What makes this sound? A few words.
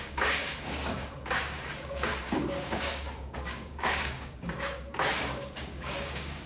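trowel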